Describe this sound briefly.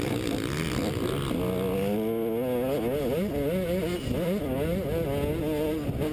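Motocross bike engine revving hard through the throttle as it is ridden around the track, heard close up from an on-board camera. Its pitch keeps rising and falling.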